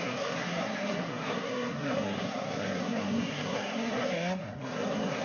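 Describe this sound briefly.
Square-body GMC pickup's engine revving hard through a mud bog pit, its pitch rising and falling with the throttle.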